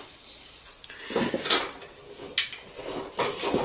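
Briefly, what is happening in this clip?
Handling noises as a rubber-jacketed power cord is pulled through a plastic liquid-tight connector and worked inside a metal electrical enclosure: cable rubbing and knocking against the cabinet.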